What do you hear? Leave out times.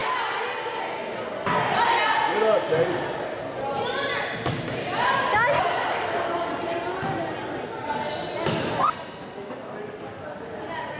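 Volleyball match play in an echoing gymnasium: repeated sharp smacks of the ball being hit, mixed with players and spectators shouting and calling out.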